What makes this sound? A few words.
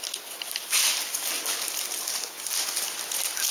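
newspaper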